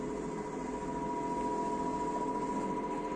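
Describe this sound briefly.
LG F4DV509S0E washer-dryer spinning its empty drum at high speed.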